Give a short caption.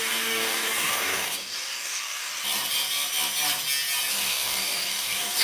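Angle grinder with a cutoff wheel cutting into a steel suspension mount.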